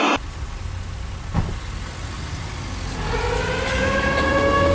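A burst of TV-static hiss that cuts off suddenly about a third of a second in. After it come a low rumble with a single click, and from about three seconds in a set of faint tones that slowly rise in pitch.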